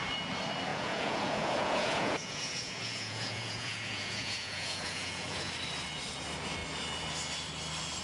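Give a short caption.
F/A-18 Hornet-family jet engines running on a carrier flight deck: a steady high whine over a low rumble.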